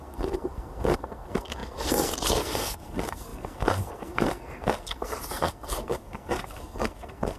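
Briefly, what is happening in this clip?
Close-miked eating of spicy ramen mixed with Chapagetti noodles.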